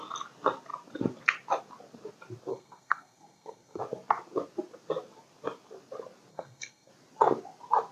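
A person chewing close to the microphone with wet mouth and lip smacks, a few irregular clicks a second, while eating Isan sausage.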